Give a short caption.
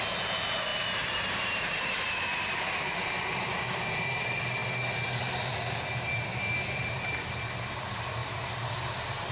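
Boeing 757-200 jet engines whining over a steady rush as the airliner rolls along the runway.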